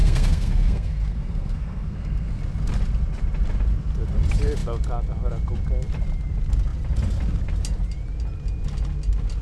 Denali bus, Alaska
ride on the last bus in Denali national park for 2008 season